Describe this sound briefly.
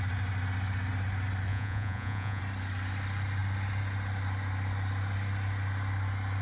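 Heavy diesel truck engines under load as a 1985 Kenworth W900B wrecker tows a dump truck.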